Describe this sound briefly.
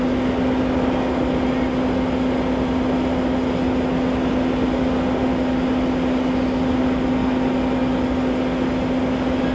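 A steady machine drone: a constant low hum over an even rushing noise, unchanging throughout.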